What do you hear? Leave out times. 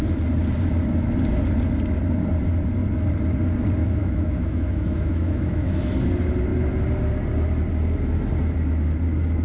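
2012 Peugeot Boxer van driving, its engine and road noise making a steady low rumble.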